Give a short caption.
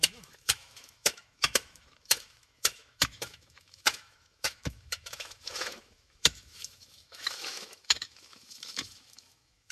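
Repeated chopping.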